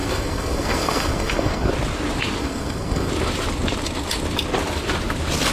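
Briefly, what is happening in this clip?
Mountain bike rolling along a dirt singletrack trail: a steady low rumble from the ride, with scattered small clicks and rattles.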